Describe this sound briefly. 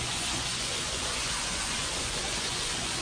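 Gaocheng GC-RS3 2300 W electric pressure washer spraying. After a low rumble and a few knocks.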